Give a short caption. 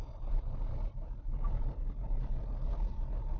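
Car driving slowly over a rough, wet street, heard from inside the cabin: a steady low rumble of engine and tyres.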